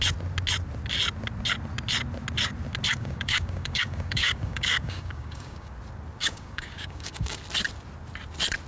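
Buck knife blade scraping down a magnesium fire-starter rod to shave magnesium onto cedar bark tinder: a quick series of short, sharp scrapes, about two or three a second, with a brief pause past the middle.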